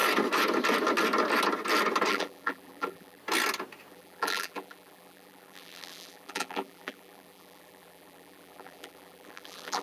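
Hand socket ratchet clicking rapidly as a bolt is run down, stopping about two seconds in; after that, a few separate clicks and taps of tool and parts handling.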